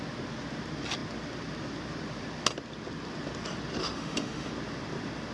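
Steady background hiss with four light clicks and taps, the loudest about two and a half seconds in, from an eyeshadow stick being handled close to the microphone.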